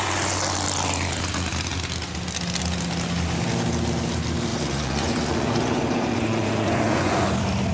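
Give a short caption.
A car engine idling steadily.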